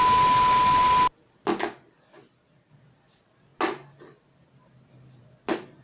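A burst of TV-static hiss with a steady beep tone for about a second and a half, then three short knocks of a felt-tip marker being flipped and landing on a tabletop, about two seconds apart; on the last one the marker lands standing upright.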